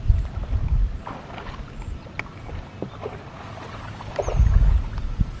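Bull moose wading and feeding in shallow pond water: splashing and dripping water, with uneven low thuds loudest at the start and about four and a half seconds in. A faint high chirp repeats about once a second.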